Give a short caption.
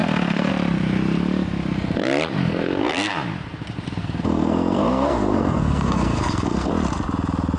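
Dirt bike engine running and revving, its pitch climbing and dropping again and again as the rider accelerates and shifts.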